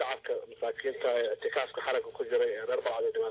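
Speech only: one voice talking without a break.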